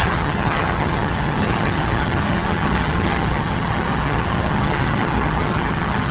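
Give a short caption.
Heavy diesel engines of a Tigercat 234B log loader and a grapple skidder running steadily, with a few light knocks.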